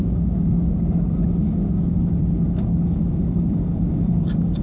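Steady hum and rumble of an airliner's engines and cabin, heard inside the passenger cabin as the plane rolls on the ground after landing, with one constant low drone under it.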